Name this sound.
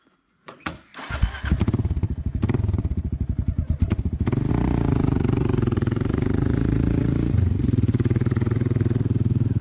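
motorcycle engine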